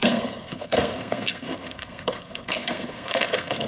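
A new torque wrench being taken out of its long hard plastic case and plastic wrapping: two sharp clacks about a quarter second and a second in, then plastic crinkling and rustling with scattered light knocks.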